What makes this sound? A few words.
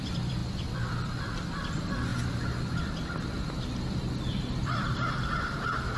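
bird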